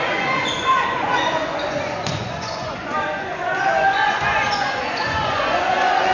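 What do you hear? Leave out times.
Live basketball game sound in an echoing gym.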